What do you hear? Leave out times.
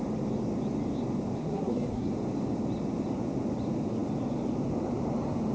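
Steady low rumbling outdoor background noise with a faint hum, unbroken and even in level.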